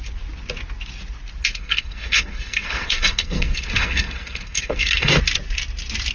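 Flexible corrugated plastic conduit being handled and fed along a panel: scattered clicks, rattles and scrapes as the ribbed tubing bends and rubs.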